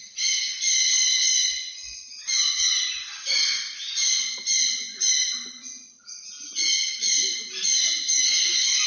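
High-pitched animal squealing calls repeated throughout, each lasting about half a second to a second with short gaps between.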